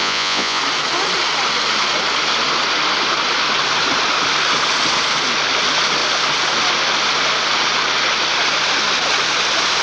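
Small waterfall rushing steadily over rocks, an even, unbroken splashing hiss.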